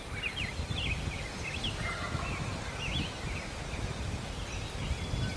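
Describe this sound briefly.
Small songbirds singing: a busy string of short chirps and quick sliding whistled notes, over a low rumble on the microphone.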